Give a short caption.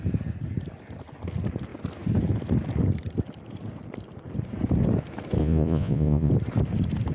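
Wind buffeting an action camera's microphone, with mountain bike tyres rumbling over a dirt trail, building up as the bike picks up speed downhill. Scattered clicks and rattles come through the rumble.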